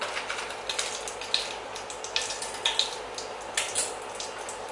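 Whole spices (bay leaves, cinnamon, cardamom) sizzling in hot mustard oil in a stainless-steel kadai, a faint steady hiss broken by scattered sharp crackles and pops. This is the tempering (phoron) stage, the spices frying in the oil.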